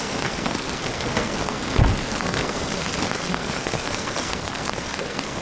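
Heavy rain falling steadily, a dense hiss of many fine drop ticks. A single dull thump about one and a half seconds in.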